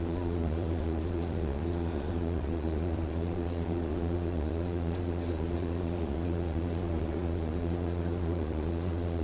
9F22CF28+CP - 737-800 cabin ambience
Somewhere over the English Channel sitting in seat 27F LGW to JSI